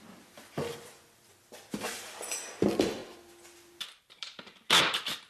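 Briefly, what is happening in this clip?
Irregular knocks and thumps of a wooden shipping crate being handled, set down on a steel table and opened.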